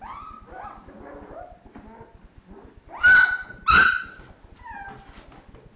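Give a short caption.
One-month-old Dalmatian puppies whimpering and yipping in short, high, falling whines.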